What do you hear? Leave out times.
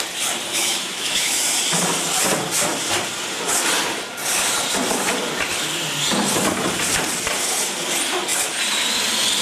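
Radio-controlled monster trucks racing across a concrete floor: a steady high hiss and whine from their motors and tyres, with a few short knocks as they hit and land off the ramps.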